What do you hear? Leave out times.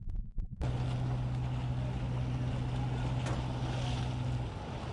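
First, irregular thumps and wind buffeting on the microphone.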